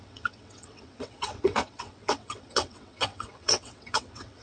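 Close-up chewing of a fried chicken nugget (McDonald's Spicy Chicken McNugget dipped in tartar sauce): a run of short, faint crunchy clicks, about two or three a second, starting about a second in.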